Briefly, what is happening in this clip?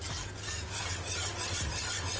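Wire whisk scraping quickly round and round a pan of butter melting into caramel sauce, stroke after stroke against the pan's bottom and sides.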